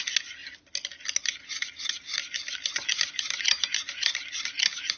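Spoon stirring and scraping against a small glass bowl in quick strokes, mixing instant coffee powder with a little milk into a paste. The clinking pauses briefly about a second in and stops near the end.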